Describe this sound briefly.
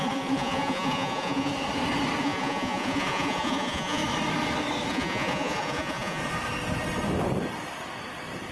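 A train passing on the line, loud and steady with a few held tones in its sound.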